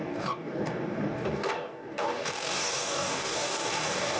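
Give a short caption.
Hydraulic forging press running with a steady whine of several tones and occasional clicks as it squeezes a red-hot truck leaf spring.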